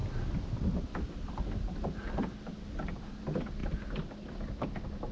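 A small john boat under way on a creek: water splashing and lapping in short irregular ticks against the hull over a faint steady hum from its battery-powered motor. Low wind rumble on the unshielded microphone underneath.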